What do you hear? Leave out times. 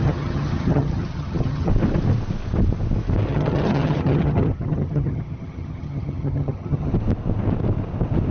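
Wind buffeting the microphone from an open window of a moving car, over the car's road noise.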